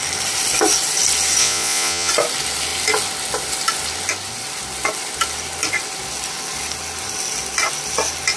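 Chopped onions and tomatoes sizzling in oil in a kadai as they are sautéed and stirred, with irregular taps and scrapes of the stirring utensil against the pan every half second to second.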